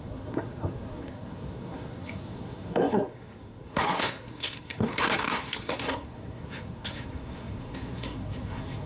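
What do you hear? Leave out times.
Small objects such as car keys, wired earphones and sunglasses picked up one by one off a hard tabletop, giving scattered clicks, clinks and knocks.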